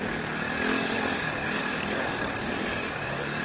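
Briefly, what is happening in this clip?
Enduro motorcycle engine running as the bike rides along, revs rising and falling, over a steady rushing noise.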